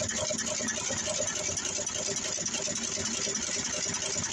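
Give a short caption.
Automatic LED insertion machine running, its insertion head and component feed making a rapid, even mechanical clatter as it places LEDs into a circuit board.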